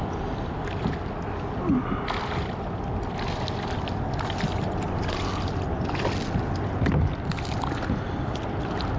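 Water splashing at a kayak's side while a hooked smallmouth bass is landed, with knocks on the hull. The loudest is a heavy thump about six and a half seconds in.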